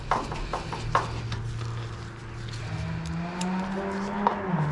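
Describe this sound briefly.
Hand screwdriver working Phillips screws into the sheet-metal side of a microwave case: small clicks and scrapes of metal on metal.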